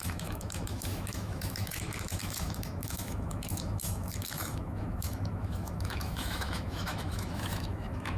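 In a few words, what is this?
plastic wrapper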